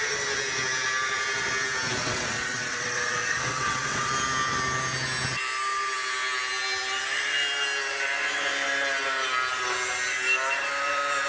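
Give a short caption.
Corded angle grinder with a cutting disc slicing through a sheet-steel replacement floor pan along a scribed line: the motor's whine and the disc's screech run on continuously, the pitch sagging and recovering as the cut loads the disc.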